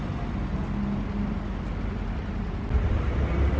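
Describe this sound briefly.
Street traffic.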